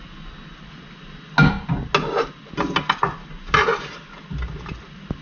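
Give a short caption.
A spoon clinking and scraping against dishes.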